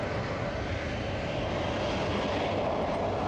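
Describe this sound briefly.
Boeing 737-700 jet departing, its twin CFM56-7B turbofan engines running loud and steady.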